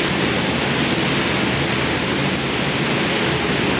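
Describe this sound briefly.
Steady, loud rushing noise of a copper smelter's furnace hall, with a faint low hum underneath and no change in level throughout.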